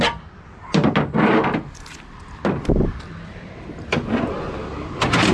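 Handling clatter in a pickup bed: a string of irregular knocks and scrapes as the folded antenna whip and its mount are handled, over the low rumble of a vehicle running.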